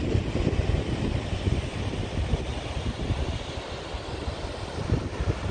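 Steady rushing of the Casca D'anta waterfall pouring into its pool, with wind buffeting the microphone in uneven gusts.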